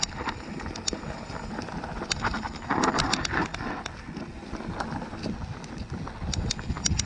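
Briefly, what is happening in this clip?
A bicycle being ridden, with wind buffeting the microphone as a steady low rumble and frequent sharp clicks and rattles from the bike.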